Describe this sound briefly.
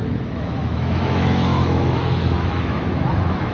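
Road traffic passing close by.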